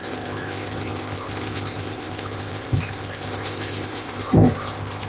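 Coconut-milk sauce simmering in a wok, a steady soft bubbling hiss with faint crackles over a low steady hum. One brief louder sound comes near the end.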